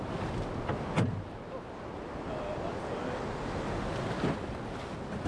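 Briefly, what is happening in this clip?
Shallow water washing and splashing around a small aluminium boat's hull, with wind buffeting the microphone.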